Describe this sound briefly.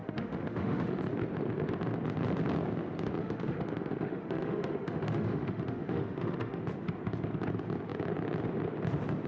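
Aerial fireworks display: a continuous barrage of shell bursts, deep booms running together into a rumble with many sharp cracks on top.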